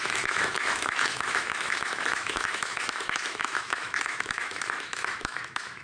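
Audience applauding: a dense patter of hand claps that starts all at once, thins out about five and a half seconds in and dies away near the end.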